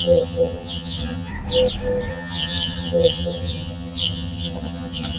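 Early-morning birdsong: small birds chirping over and over in short high notes, with a dove cooing in low two-note phrases about every second and a half.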